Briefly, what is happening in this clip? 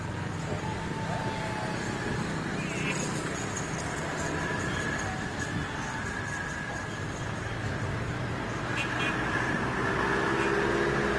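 Radio-controlled model airplane's motor buzzing as it flies around overhead, its pitch shifting up and down as it passes.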